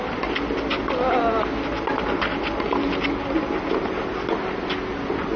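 Tennis ball struck by racket during a rally: a sharp hit about one and a half seconds in and another about four seconds in, with lighter ticks of bounces and court shoes between them.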